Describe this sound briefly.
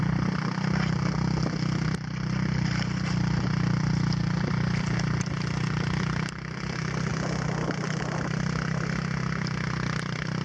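Quad (ATV) engine running steadily as it tows sleds, with a steady rushing hiss of sled runners sliding over snow.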